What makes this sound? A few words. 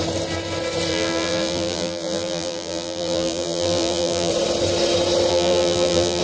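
gyrocopter engine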